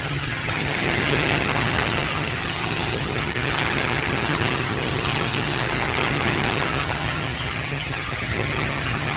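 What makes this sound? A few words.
waves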